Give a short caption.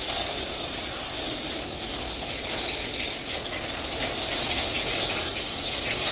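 Container freight train's flatcars rolling past, steel wheels running on the rails with a steady rumble, rattle and scattered clicks and clacks.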